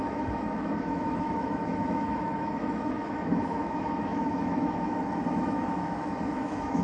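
Electric lifting motor of a Handi-Move ceiling-rail hoist running steadily as it lowers a person in a sling into a bathtub: a constant hum with a steady higher whine, and a light knock about three seconds in.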